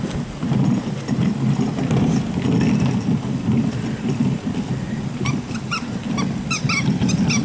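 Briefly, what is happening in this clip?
Red plastic pull wagon rolling over a grass lawn, a low uneven rumble of its wheels.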